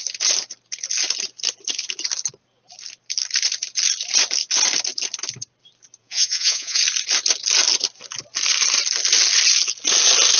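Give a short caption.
Foil wrappers of Bowman Chrome baseball card packs being torn open and crinkled by hand, in bursts of tearing and crackling with short pauses between them.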